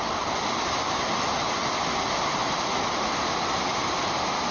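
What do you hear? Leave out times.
Mountain waterfall cascading down rock chutes: a steady, loud rush of water. Its level steps up or down suddenly a few times.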